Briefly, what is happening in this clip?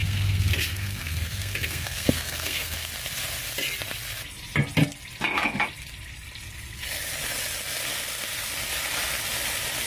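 Garlic, red chillies and lemongrass sizzling in hot oil in a steel wok, stirred with a metal ladle.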